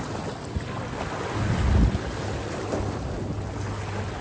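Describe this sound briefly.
Wind buffeting the microphone over small waves lapping and splashing on a rocky shore.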